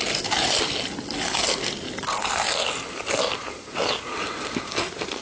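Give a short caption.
Close-miked biting and chewing of crisp food, a steady run of crackling crunches one after another.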